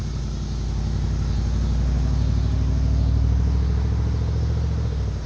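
A car driving past on the street alongside, its engine hum swelling as it approaches and fading away with a slight drop in pitch as it goes by.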